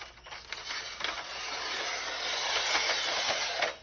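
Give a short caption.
Gift-wrapping paper rustling and crinkling loudly as it is handled, unrolled and cut with scissors, with sharp crackles.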